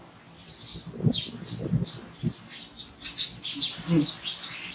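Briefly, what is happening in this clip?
Small birds chirping busily, many short high-pitched chirps overlapping.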